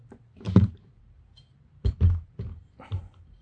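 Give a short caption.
A series of separate knocks and clunks as an FX Impact M3 air rifle is handled and lifted on a hard tabletop.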